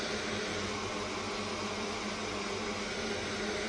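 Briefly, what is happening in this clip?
Steady whir of a workbench fan with a low, even hum, unchanging throughout.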